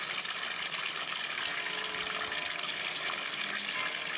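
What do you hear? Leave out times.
Water pouring steadily from a stone fountain spout into a pond, a continuous even splashing rush.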